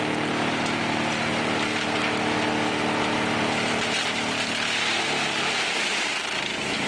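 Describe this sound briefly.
Mobile drum wood chipper running steadily at high speed, its engine a loud, even drone.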